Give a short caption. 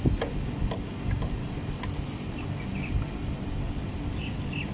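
Scattered small clicks and taps of hand tools and parts as a new magnetic contactor is fitted into an air conditioner's outdoor unit, over a steady low hum.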